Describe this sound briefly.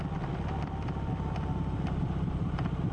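Touring motorcycle engine running steadily while riding along a road, its low note shifting a few times as the throttle changes.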